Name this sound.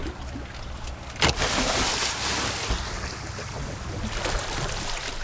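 splash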